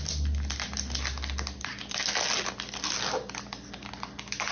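Panini Prizm football card pack's foil wrapper being torn open and crinkled: a run of crackles, a longer ripping tear a little after one and a half seconds in, and more crackling near the end.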